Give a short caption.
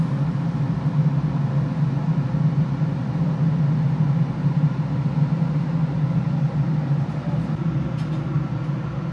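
Steady, loud drone of a kitchen exhaust hood fan over a charcoal eel grill.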